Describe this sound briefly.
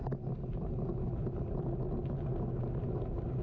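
Steady rumble of bicycle tyres rolling over a gravel road, with wind on a bike-mounted camera's microphone.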